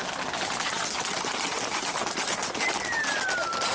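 Hooves of a galloping herd of Camargue horses and bulls clattering on a tarmac road, a dense, unbroken patter. Near the end comes a single falling whistle.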